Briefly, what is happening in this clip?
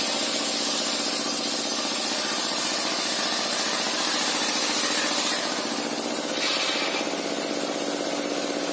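Sawmill's large circular saw running steadily under power, with a steady hum.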